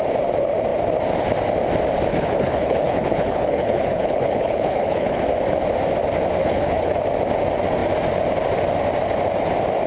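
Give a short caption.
Motorcycle cruising at a steady speed: engine running under an even rush of riding noise, with no gear changes or revving.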